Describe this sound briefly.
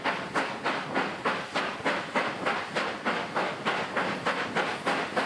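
GWR Hall class 4-6-0 No. 4953 Pitchford Hall, a two-cylinder steam locomotive, working under steam with sharp, rhythmic exhaust beats.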